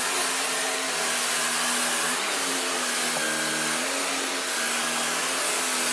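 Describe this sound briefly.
Shark NV680 Powered Lift-Away upright vacuum cleaner running on carpet: a steady rushing of suction over a motor hum that wavers up and down in pitch as it is worked across the floor.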